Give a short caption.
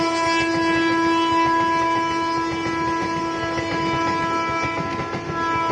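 WAP4 electric locomotive's horn sounding as it passes at speed.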